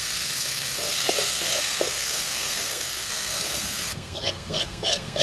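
Minced garlic sizzling loudly in hot oil in a pan. About three and a half seconds in, the steady sizzle drops away into a run of short scraping, sizzling strokes, about three a second, as a spatula stirs the frying garlic.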